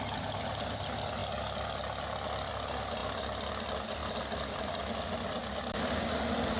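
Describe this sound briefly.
Pro stock 4x4 pickup's engine at high revs under full load, pulling a sled, its pitch wavering as it works.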